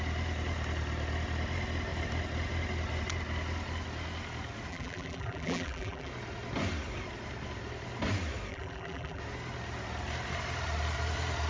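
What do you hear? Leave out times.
Honda CBR954RR's inline-four engine idling.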